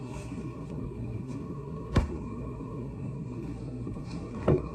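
Two sharp knocks about two and a half seconds apart, as a plastic bowl and a cereal box are set down on a table, over a steady background hum.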